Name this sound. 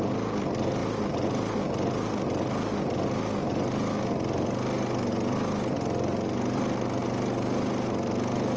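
lawnmower engine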